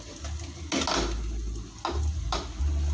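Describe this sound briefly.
Metal ladle stirring cassava leaves in coconut-milk broth in a large metal pot, clinking against the pot several times.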